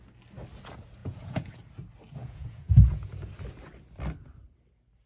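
Footsteps and rustling handling noise as a person moves through a narrow cabin doorway, with a heavy thump about three seconds in and another knock about a second later.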